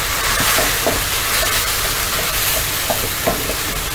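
A roux of onion, peppers and flour sizzling in a pan on low flame as chicken stock is stirred into it. A wooden spatula scrapes and taps against the pan now and then.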